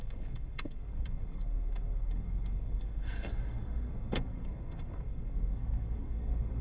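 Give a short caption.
Steady low rumble of a car driving, heard from inside the cabin.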